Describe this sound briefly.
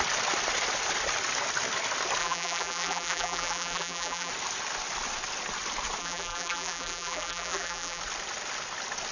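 Spring water pouring over rocks in a small fall, a steady splashing rush.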